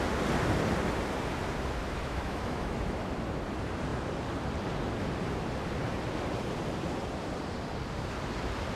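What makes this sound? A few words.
ocean waves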